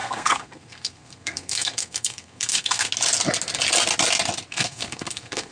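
Foil trading-card pack wrapper crinkling and tearing as it is pulled open by hand. A brief rustle at the start, then dense, irregular crackling through the second half, loudest about four seconds in.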